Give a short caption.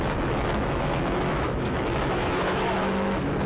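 Subaru Impreza rally car's flat-four engine running hard and loud at stage pace, its revs climbing and dropping back again and again through gear changes.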